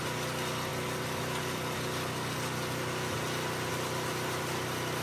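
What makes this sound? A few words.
snow thrower engine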